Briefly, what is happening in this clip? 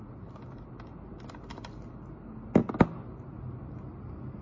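Wooden chopsticks clicking and tapping in a paper food bowl, a scatter of small light clicks.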